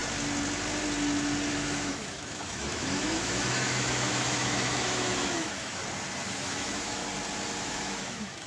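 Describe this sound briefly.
JCB backhoe loader's diesel engine revving up and down as the front loader bucket is driven into a pile of soil.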